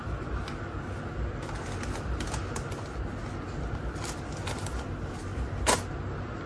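Light clicks and taps from hands handling a cloth sunglasses pouch and plastic sunglasses, with one sharp click about five and a half seconds in as the sunglasses come out of the pouch. A low steady hum runs underneath.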